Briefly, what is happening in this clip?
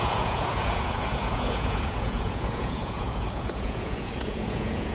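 A passing motor vehicle.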